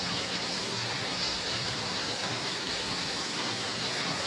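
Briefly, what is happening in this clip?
Steady rain falling on a wet road.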